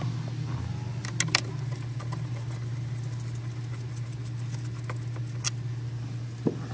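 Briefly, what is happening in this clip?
Scattered clicks and knocks of a screwdriver, plastic trim and wiring connectors being worked while the factory head unit is removed from a MINI Cooper dashboard.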